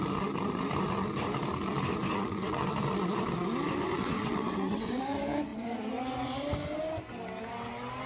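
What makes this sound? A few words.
drag car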